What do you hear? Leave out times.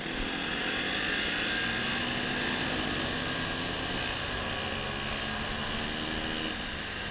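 Small motor scooters running on the move, the rider's own Honda scooter and a group of Vespas ahead, with the engine pitch rising and falling as they speed up and slow down.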